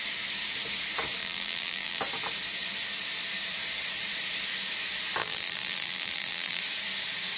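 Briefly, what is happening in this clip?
Large vertical band saw running as a long wooden plank is fed through and ripped lengthwise: a loud, steady high hiss of the blade cutting the wood.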